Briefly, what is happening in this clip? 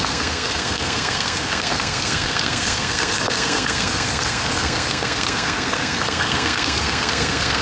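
Quails deep-frying in hot oil in a wok: a steady crackling sizzle, with a few sharp knocks of the spatula against the wok and strainer as the pieces are lifted out.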